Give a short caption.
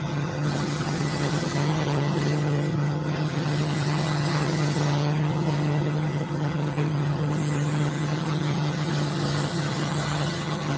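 Portable carpet steam-cleaning (hot-water extraction) machine running steadily, its vacuum motors and solution pump giving a steady low hum with a faint high whine over a rushing hiss, while the wand sprays and sucks water back up from the carpet.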